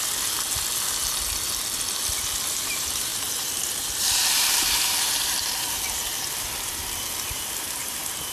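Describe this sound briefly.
Steady outdoor background hiss that shifts abruptly in level several times.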